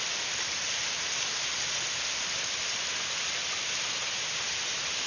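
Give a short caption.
Heavy rain pouring down steadily, an even hiss with no break.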